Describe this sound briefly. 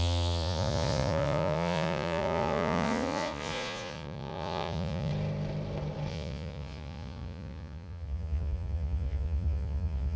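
2014 Chevrolet Corvette C7 Z51 Stingray's LT1 6.2-litre V8, breathing through long-tube headers and an off-road X-pipe with no catalytic converters, idling and revved in place.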